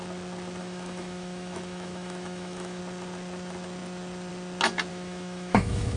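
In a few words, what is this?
car jack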